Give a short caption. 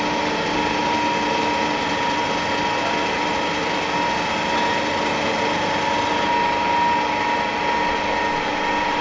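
Electric overhead crane's motors running, a steady whine made of several held tones.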